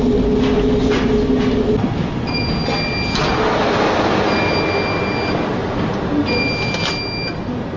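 A commercial convection oven's end-of-bake alarm beeps four times, each a long, high two-tone beep about two seconds apart; a steady hum stops just before it starts. A burst of noise comes as the oven door swings open, with clicks and clatter from the metal baking tray.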